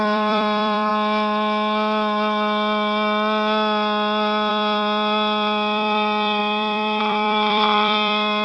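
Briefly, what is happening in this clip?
A man's voice holding one long sung note at a steady pitch, starting at once and kept going without a breath, slowly getting a little quieter: an attempt at holding a single note as long as possible.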